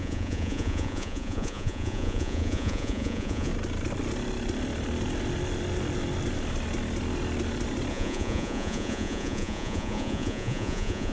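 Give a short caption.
KTM dirt bike engine running steadily as the bike is ridden along a rough trail, with frequent sharp clicks over it.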